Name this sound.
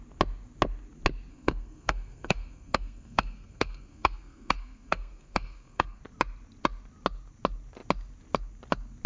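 knife on wood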